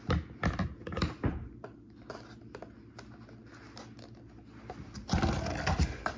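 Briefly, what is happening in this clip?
Scissors points punching holes in a thin green plastic bottle, with the bottle crinkling and clicking in the hands as it is turned. It comes as irregular clicks.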